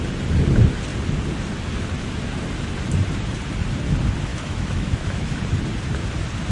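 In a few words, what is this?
thunderstorm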